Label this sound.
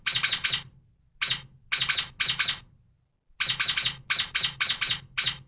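stoat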